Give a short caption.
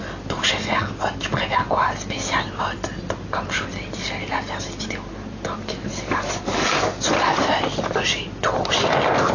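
A young man whispering, in short breathy phrases.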